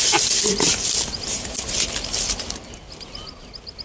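Rustling of grass and brush with a few light clicks as someone steps down the bank and crouches at the water's edge, dying away after about three seconds. Then a quick run of about eight faint, high bird chirps.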